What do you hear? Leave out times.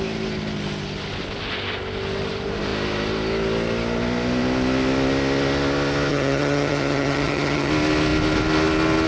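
Motorcycle engine heard from the bike over steady wind and road rush.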